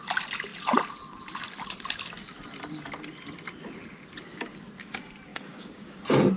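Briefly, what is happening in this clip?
Water splashing and dripping beside a small boat as a caught crucian carp is released by hand back into shallow reedy water.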